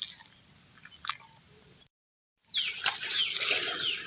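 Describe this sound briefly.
Steady high-pitched insect chorus.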